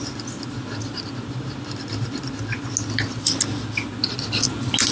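Low steady room hum with scattered faint clicks and light scratches starting a couple of seconds in, and one sharper click near the end: someone clicking and stroking with a computer pointing device while working in a painting program.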